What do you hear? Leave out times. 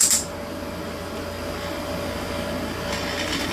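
Flex-shaft hammer handpiece running at a held-back speed, its tip rapping very fast against the ring's metal to tighten the channel-set diamonds.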